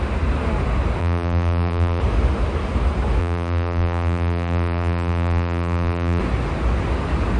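Waterfall pouring into a rocky river pool, a steady rushing roar with a heavy low rumble, cut off abruptly near the end.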